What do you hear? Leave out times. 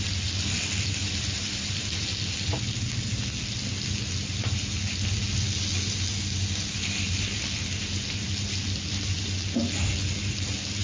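Chicken breast sizzling steadily on a grill, with a few faint clinks of a wire whisk against a glass bowl.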